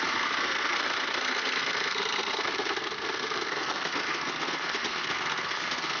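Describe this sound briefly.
1996 Polaris Ultra 680 snowmobile's two-stroke triple engine idling steadily after being started.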